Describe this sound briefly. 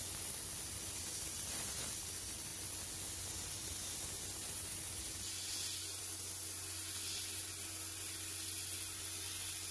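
Sandblaster nozzle in a blast cabinet blasting abrasive onto rusty steel parts of an old clothes iron.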